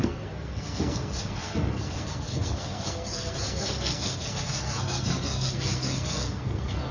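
Fingertips rubbing loose coloured sand into the sticky surface of a sand-art card. Fast, even back-and-forth scratchy strokes start about a second in and stop shortly before the end.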